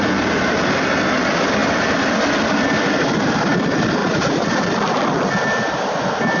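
A long freight train of open gondola wagons rolls past on the track, a steady rumble and rattle of wheels over the rails. A few brief high-pitched squeals come near the end as the last wagons go by.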